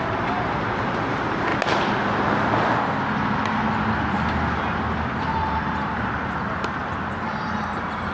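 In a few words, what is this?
baseball glove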